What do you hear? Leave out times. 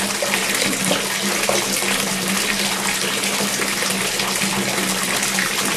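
Water running from a tap into a bathtub as it fills: a steady, unbroken rush of water pouring and splashing into the tub.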